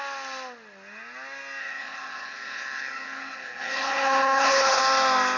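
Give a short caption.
Polaris 800 RMK snowmobile's two-stroke engine revving in deep powder.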